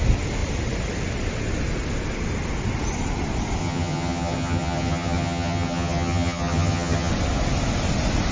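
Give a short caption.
Water rushing out of the Agoyán dam's open gates into the river below: a steady, even rush of white water.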